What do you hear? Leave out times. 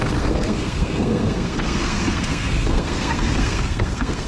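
Wind buffeting a body-mounted action camera's microphone while riding a Kona Process 153 mountain bike down a trail, with the tyres rumbling over rough ground and the bike rattling and knocking over bumps.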